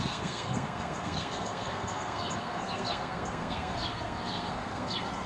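American robin nestlings begging: a steady run of short, high, down-slurred chirps, several a second, over a constant background rumble. A low thump comes right at the start.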